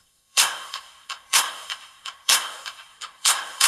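Drum-machine handclap samples layered with a Roland TR-808 snare, playing back in a programmed techno-house pattern: four loud, sharp hits about a second apart, each with a short reverb tail, with quieter ticks between them.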